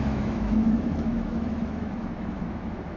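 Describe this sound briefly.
Dennis Dart single-deck bus running, heard from inside the passenger saloon as a steady engine and drivetrain drone.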